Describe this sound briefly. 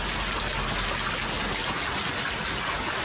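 Swimming-pool water splashing and trickling, a steady rushing sound with no break.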